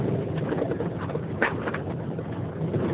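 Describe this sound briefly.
Driving noise heard from inside a moving vehicle: a steady low engine hum with tyre and road noise.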